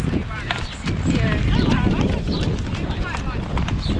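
A horse walking, its hooves clip-clopping on a gravel track, over a low steady rumble.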